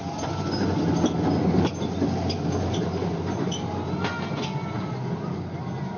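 A steady low mechanical rumble that swells about one and a half seconds in, with scattered clicks and a few short high chirps over it.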